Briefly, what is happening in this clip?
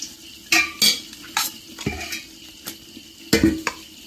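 Metal spoon scraping and clinking against an aluminium cooking pot as rice is spooned in and spread over the biryani gravy. The clinks and knocks come at irregular intervals, several leaving the pot ringing briefly.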